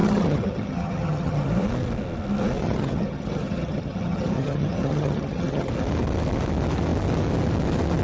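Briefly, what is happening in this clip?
RC model airplane engine heard close up from a camera mounted on the plane.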